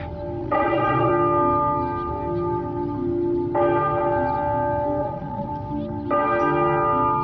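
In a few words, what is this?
church bell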